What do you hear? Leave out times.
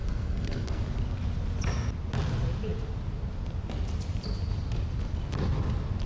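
A basketball bouncing and thudding on a hardwood gym floor during play, at irregular moments.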